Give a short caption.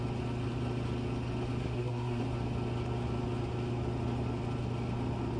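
A small electric pump motor running with a steady, unchanging hum, dispensing from a miniature fuel pump.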